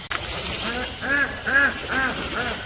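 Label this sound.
animal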